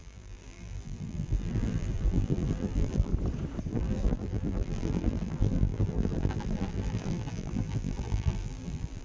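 Wind buffeting the microphone while an Orbea Rallon mountain bike rides fast down a dirt trail, its tyres rumbling over the ground. The rush drops briefly just after the start and builds back up by about a second in.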